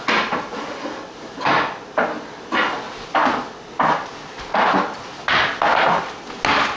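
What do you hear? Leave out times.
Hockey stick striking and slapping on a hardwood floor during indoor stickhandling and shooting.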